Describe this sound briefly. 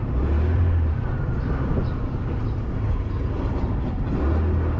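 Motorbike riding along a city street: engine running under steady road and traffic noise, with wind rumbling on the microphone in gusts.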